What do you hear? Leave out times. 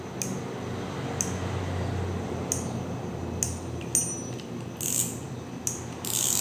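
Metal spinning fishing reel being handled and worked by hand.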